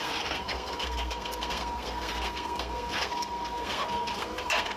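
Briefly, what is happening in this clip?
Laser-cut steel plates of a Nasty Tools Octagon fixture clinking and scraping against each other and the perforated steel welding table as they are slotted together, many small clicks over a steady hum.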